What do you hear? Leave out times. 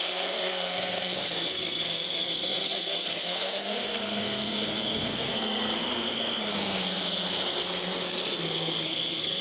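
Quadcopter's four electric motors and propellers running, picked up by the GoPro on board. The pitch rises and falls again and again as the throttle changes during agile flying.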